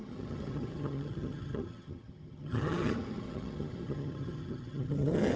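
Holden Commodore SSV's 6.2-litre LS3 V8, fitted with a VCM532 performance camshaft and a twin 3-inch exhaust with 4-into-1 headers, revving. Its note climbs and drops several times and is loudest near the end.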